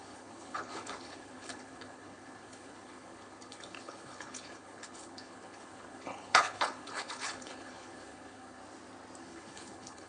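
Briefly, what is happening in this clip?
Plastic spatula scraping and knocking against a baking pan and a plate as cooked rice is scooped out and served.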